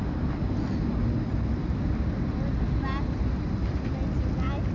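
Steady low outdoor rumble, with faint distant voices about two and a half and four and a half seconds in.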